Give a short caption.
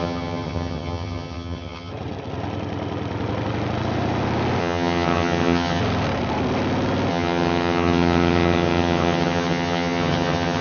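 A vehicle engine running loudly, its pitch climbing and dropping several times as it speeds up and eases off.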